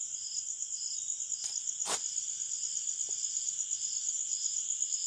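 Insects, most likely crickets, chirping steadily in the background: a high trill with a pulse repeating about every half second. A single sharp click comes a little over one and a half seconds in.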